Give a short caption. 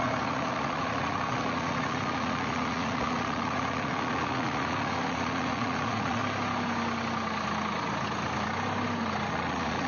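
Swaraj 744 XT tractor's three-cylinder diesel engine running while the tractor works through a flooded paddy field.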